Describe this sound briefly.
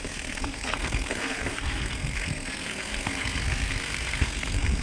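Mountain bike rolling over rocky singletrack: the tyres running over rock and dirt and the bike rattling.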